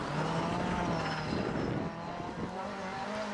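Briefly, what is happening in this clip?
Rally car engine running hard on a gravel stage, its note shifting in pitch a couple of times, over the noise of loose gravel and tyres.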